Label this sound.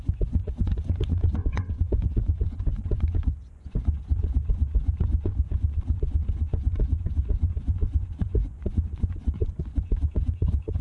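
bicycle pump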